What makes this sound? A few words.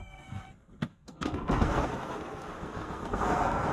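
tyres on gravel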